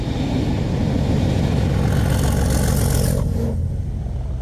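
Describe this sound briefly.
Two Class 37 diesel locomotives with English Electric V12 engines approaching and passing underneath.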